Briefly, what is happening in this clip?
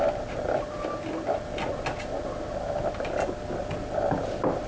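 Small scattered clicks and ticks of a screwdriver and screws being handled against an LCD monitor's sheet-metal chassis.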